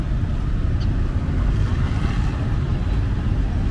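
Wind rumbling on the microphone over the steady noise of street traffic, with motorbikes and tuk-tuks passing.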